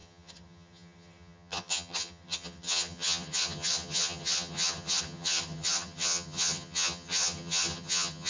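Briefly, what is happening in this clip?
Ratchet wrench clicking as it runs a bolt into a gaming chair's seat side bracket.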